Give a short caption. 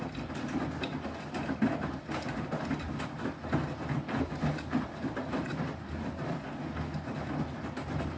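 Beko WTK104121W washing machine's drum tumbling the load in the main wash, motor running and wet laundry and water sloshing. After a few light clicks and a thump.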